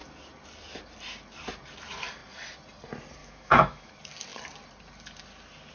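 Kitchen knife slicing through a raw pork roast on a wooden cutting board, with soft scrapes and small clicks of the blade, then one loud knock on the board about three and a half seconds in, followed by quieter handling of the raw meat.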